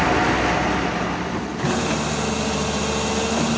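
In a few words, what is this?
excavator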